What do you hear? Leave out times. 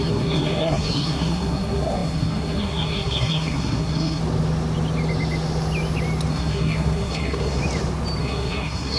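Hoofbeats of a cantering Belgian Warmblood horse on sand arena footing.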